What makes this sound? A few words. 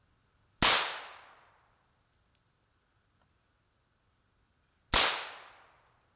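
revolver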